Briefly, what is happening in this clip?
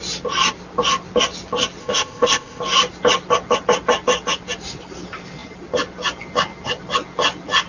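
Pencil on paper.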